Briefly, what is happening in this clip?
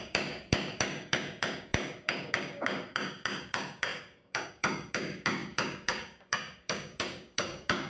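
Steady hammering.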